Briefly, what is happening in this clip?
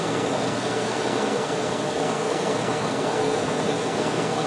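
Mazak VTC-250D/50 CNC vertical machining center milling metal.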